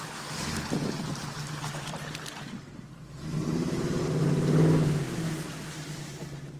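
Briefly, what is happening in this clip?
Chevy 355 cubic-inch small-block V8 of a mud truck, heard from inside the cab, running steadily and revving up several times.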